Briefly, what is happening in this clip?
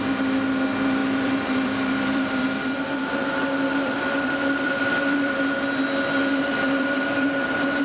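Pratt & Whitney PW4074 turbofans of a Boeing 777-200 running at low taxi power as the airliner rolls along the apron: a steady engine whine with a strong low hum and higher tones over a rushing noise.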